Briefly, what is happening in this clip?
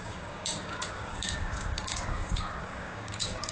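Hinged plastic hand-held lemon squeezer pressed by hand on half a lemon, giving a few faint, scattered clicks.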